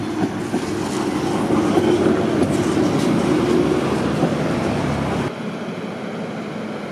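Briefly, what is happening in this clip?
Tatra KT4SU tram running along street track toward the listener, with a steady low hum and rail noise. It is loudest as it passes close.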